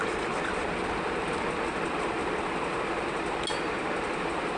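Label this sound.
tap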